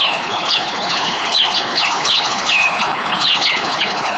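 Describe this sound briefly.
Common linnet singing: a fast, varied twitter of chirps and trills.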